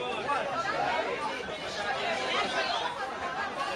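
Chatter of many people talking at once, overlapping voices echoing in a large hall.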